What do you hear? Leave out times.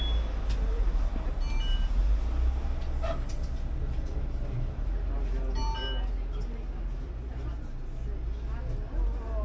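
Inside a city bus.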